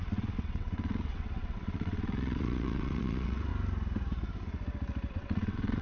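CFMOTO CForce 450 ATV's single-cylinder four-stroke engine running at low speed while the quad rides along a rocky dirt trail. Its note rises and falls once around the middle.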